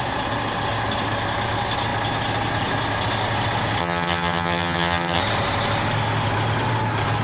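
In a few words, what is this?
truck engine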